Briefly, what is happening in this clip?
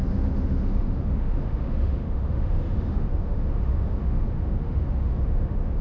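Scania S770 truck's 16.4-litre V8 running under steady load as the truck drives along a road, heard inside the cab as a steady low rumble mixed with tyre and road noise, with a faint steady hum above it.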